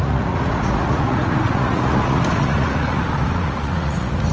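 A motor vehicle engine running with a steady low hum under general outdoor background noise.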